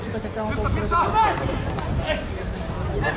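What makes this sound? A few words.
shouting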